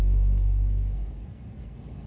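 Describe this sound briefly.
Road noise heard inside a car driving on a snow-covered road: a steady low rumble of tyres and engine.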